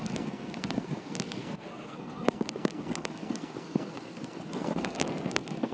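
Wind rushing across a phone microphone held at the open window of a moving vehicle, over a steady rumble of road and engine noise, with frequent sharp crackles and ticks.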